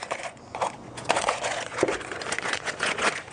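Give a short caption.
Handling noise of small hardware being picked up and sorted.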